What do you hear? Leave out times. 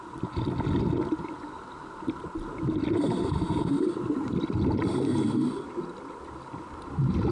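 Scuba diver breathing through a regulator underwater.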